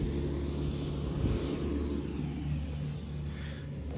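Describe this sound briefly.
A motor engine running steadily nearby, heard as a low hum throughout.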